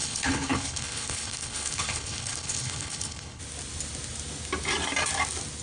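Dosa batter frying on a hot flat dosa pan, a steady sizzle, with a few short scrapes and clicks of a metal spatula as the dosa is worked loose and lifted to be flipped near the end.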